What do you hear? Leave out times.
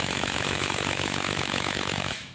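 Cordless impact wrench hammering on the flywheel (alternator rotor) nut of a Honda Click 150 scooter engine: about eight short trigger bursts.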